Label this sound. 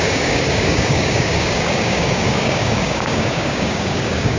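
creek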